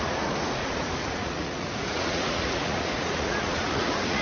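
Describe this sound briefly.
Steady rush of sea surf breaking on the shore, mixed with wind buffeting the microphone.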